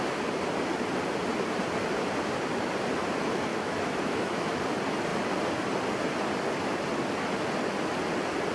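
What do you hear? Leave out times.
Rocky forest stream rushing and splashing over boulders in small rapids: a steady, even rush of water.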